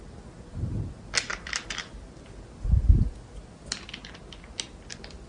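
A small glass nail-polish bottle and its brush cap being handled: two clusters of light clicks and taps, about one and three and a half seconds in, with two soft low thumps around a half and two and a half seconds in, the second the loudest.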